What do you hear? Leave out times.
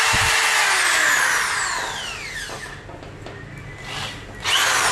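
DeWalt DWD024 650 W corded hammer drill run without load several times, with the hammer action engaged.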